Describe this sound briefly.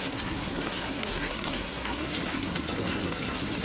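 Heavy rain falling steadily.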